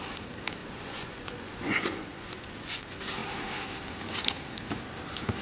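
Rustling of nylon hammock fabric and clothing as a person shifts and settles into a hammock, with scattered small clicks and a louder swish about one and a half seconds in.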